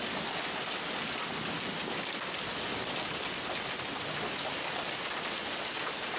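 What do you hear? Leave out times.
A downpour of rain mixed with hail pelting a balcony: a steady, dense hiss with many small sharp ticks of hailstones striking the concrete floor and the board along the railing.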